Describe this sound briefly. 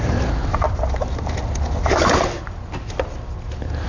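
Seatbelt webbing being fed around an engine by gloved hands: scattered rustles and light knocks.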